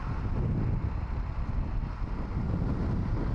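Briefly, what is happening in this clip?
Motorcycle ride: a loud, steady rumble of wind on the microphone mixed with engine and road noise.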